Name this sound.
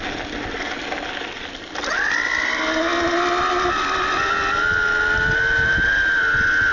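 electric bike motor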